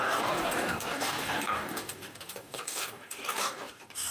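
Studio audience laughter dying away, followed by scattered metallic clanks and knocks as an aluminium stepladder is handled. A steady high ringing tone starts just before the end.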